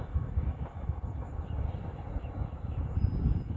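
Wind buffeting the microphone in uneven gusts, over the faint rumble of a distant diesel-hauled Verde Canyon Railroad passenger train.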